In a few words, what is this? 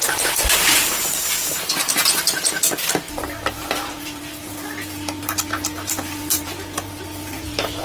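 wood handling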